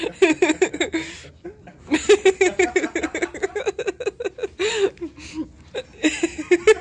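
A person laughing in quick giggling runs, with two short pauses.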